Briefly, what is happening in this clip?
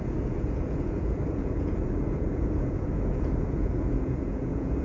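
Steady low rumble of a vehicle travelling along a road.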